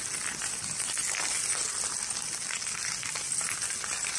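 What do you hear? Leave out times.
Outdoor field ambience: a steady high hiss with scattered soft crackles.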